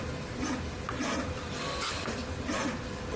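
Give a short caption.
Small plastic one-handed bar clamp being handled and closed onto two glued pieces.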